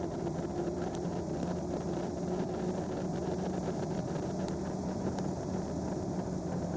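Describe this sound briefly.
Honda Civic Si engine heard from inside the cabin while lapping a racetrack, with road and wind noise.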